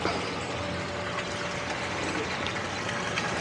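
Portable salvage pump running steadily, pumping floodwater out of a swamped boat, with a faint trickle of water.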